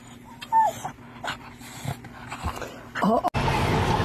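A dog whimpering in short, high, falling whines among small clicks and scuffs, then a louder, wavering cry a little over three seconds in. The sound cuts off abruptly and a steady hiss takes over for the last half second.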